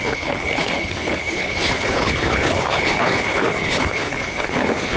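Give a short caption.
Cutting horse's hooves thudding and scuffing in soft arena dirt as it stops, turns and moves with a calf, in irregular steps.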